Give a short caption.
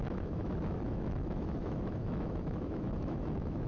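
Steady wind rushing over the microphone of a camera riding on a road bicycle, over the rumble of the bike rolling on the road. Three faint clicks are spread through.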